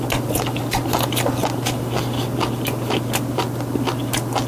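Close-up chewing of a roe-stuffed squid (komochi yariika). Many small, irregular clicks come as the firm squid flesh is bitten and the herring roe inside crunches and pops, over a faint steady low hum.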